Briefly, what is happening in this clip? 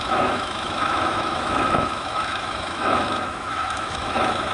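Steady road and traffic noise heard from a bicycle riding along a busy city street, with cars moving in the lanes alongside.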